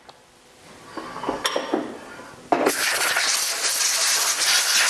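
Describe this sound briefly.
Compressed-air blow gun blasting air into the threaded stud holes and oil passages of an air-cooled Porsche engine case, clearing out machining residue.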